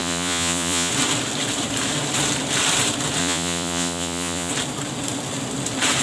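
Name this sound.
honey bee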